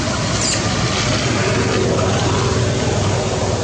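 Steady low rumbling background noise, with faint high chirps near the start.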